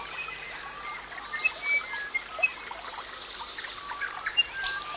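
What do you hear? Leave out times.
Rainforest ambience of many birds calling at once: short chirps, fast trills and whistled notes overlapping.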